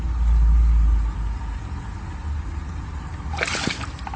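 Water splashing in a basin as a hand scoops up a goldfish: one short, loud splash about three and a half seconds in, over a low steady hum.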